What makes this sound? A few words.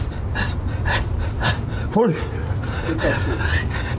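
breathing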